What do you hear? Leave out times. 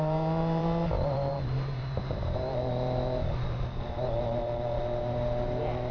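Triumph Daytona 675R's 675 cc inline-three engine through an Arrow exhaust, pulling hard under acceleration, its note rising through the revs.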